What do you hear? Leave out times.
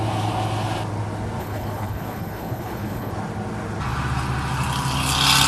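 Highway road noise inside an SUV driving with its rear hatch open: a steady low drone of engine and tyres.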